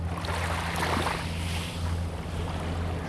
漁福漁港, Hsiao Liouciou Island - Small beach
Small fishing port, Small beach, Sound of the wave
Zoom H2n MS+XY